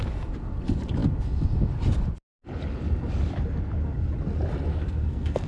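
Steady low rumble of a boat at sea, mixed with wind buffeting the microphone. It drops out abruptly to silence for a moment about two and a half seconds in.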